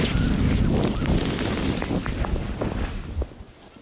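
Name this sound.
wind noise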